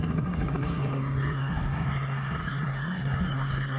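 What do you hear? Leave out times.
Robinson R44 helicopter lifting off into a hover and flying away.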